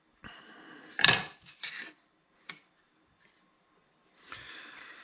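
Small plywood squares being slid across a workbench and set down on a steel chainsaw bar: a few light wooden knocks, the loudest about a second in, with scraping and rubbing around them. More rubbing starts near the end.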